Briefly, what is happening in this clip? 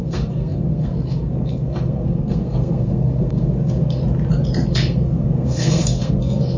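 Eating at a table: chopsticks clicking and scraping against bowls and plates, with chewing and slurping of noodles and rice, as many short scattered sounds. Under it all runs a steady low hum.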